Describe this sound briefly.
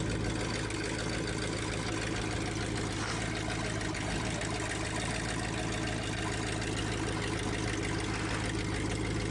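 GMC 400 4x4 truck's engine idling steadily.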